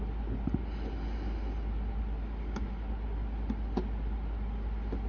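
A hook pick working the pins of a Silver Bullet lock under tension: a few scattered, faint clicks over a steady low hum.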